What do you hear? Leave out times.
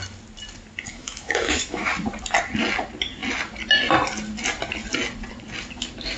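Eating frosted corn flakes in milk: a plastic spoon scraping and clinking against a glass bowl while scooping, and crunchy chewing of the flakes.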